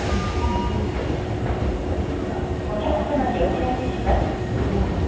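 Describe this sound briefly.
Hankyu 1000 series electric train pulling slowly into the platform, a steady low rumble of wheels on rail.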